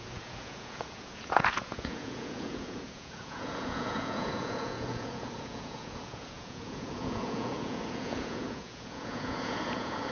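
Slow, deep breathing close to the microphone, long breaths that swell and fade over several seconds each, with a short sharp intake near the start.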